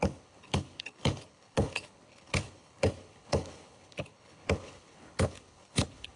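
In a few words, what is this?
wood chopping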